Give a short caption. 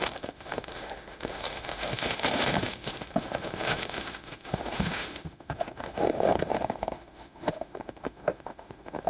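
Plastic shrink wrap being torn and crinkled off a cardboard trading-card blaster box.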